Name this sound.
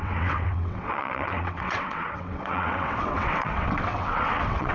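airsoft gun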